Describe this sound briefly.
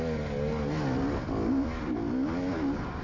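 Enduro motorcycle engine revving hard as the bike is ridden, its pitch rising and falling over and over as the throttle is opened and closed through the gears.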